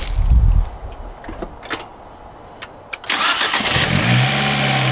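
Rustling of packaging with a sharp click at first, then a turbocharged Fiat 124 Spider's engine starting about three seconds in and settling into a steady idle.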